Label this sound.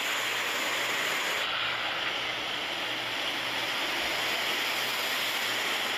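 surf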